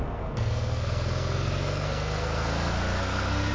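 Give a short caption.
Ferrari 512 BB's 4.9-litre flat-twelve engine at full throttle, climbing in pitch as it revs hard.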